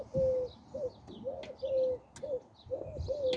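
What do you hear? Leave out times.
Birds calling: a run of many short, low cooing notes with fainter high chirps above them.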